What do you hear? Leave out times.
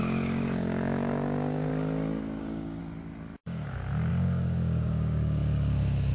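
Motorcycles riding through a hairpin bend one after another.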